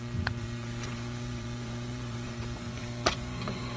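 Steady electrical mains hum, with a faint click about half a second in and a sharper click just past three seconds as the charger's 3-pin XLR plug is pulled from the battery's charging port and handled.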